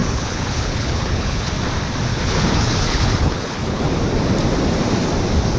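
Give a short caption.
Whitewater rapids rushing loudly, a steady, dense churning of water heard close from a small inflatable raft running through them.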